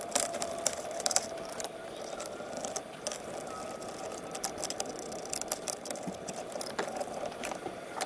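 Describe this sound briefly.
Plastic steering-column shroud being handled and fitted around the column and clockspring: many sharp clicks, knocks and light rattles over a steady hiss with a faint whine.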